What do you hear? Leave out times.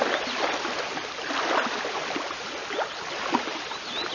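Bread dough being kneaded by hand in an aluminium pot: quiet, irregular squishing and pressing of the dough against the pot.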